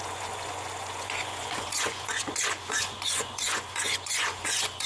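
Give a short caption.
Metal spatula stirring and scraping a thick spice sauce around a metal wok, over a steady sizzle from the pan.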